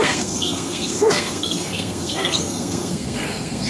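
Birds calling in the open air: two short rise-and-fall calls about a second apart near the start, then scattered faint chirps over a steady low background hum.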